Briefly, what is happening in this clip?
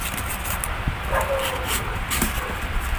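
Cardboard pizza box being handled and opened out by hand: scattered rustles, scrapes and sharp clicks of cardboard.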